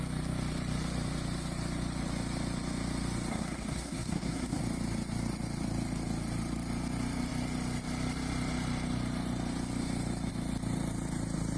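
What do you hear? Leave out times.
Engine of a radio-controlled lawn mower running steadily as the mower cuts through long grass.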